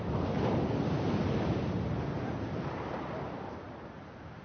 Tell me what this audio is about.
Felixstowe beach waves close stones seagulls stereo
Field recording of waves breaking on Felixstowe Beach in Suffolk, England. Recorded using a stereo microphone and Zoom H4 recorder close to the water to try and capture the spray from the waves. Wind shield was used but a little bit of wind exists on the recording with a HPF used to minimise rumble. This recording also features some distant seagulls.
wind, Stereo, stones, Suffolk, Ocean, Sea, Felixstowe, nature, Field-Recording, Beach, seagulls, Waves, England, spray, Water, Summer, north-sea